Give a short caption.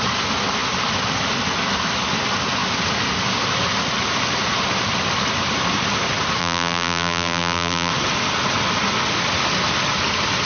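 Steady rushing noise of water pouring down a mud bank and splashing into a muddy pool.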